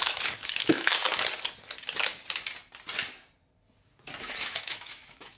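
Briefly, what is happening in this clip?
A crinkly printed wrapper and tape are torn and peeled off a plastic mystery-ball capsule in several bursts of crackling.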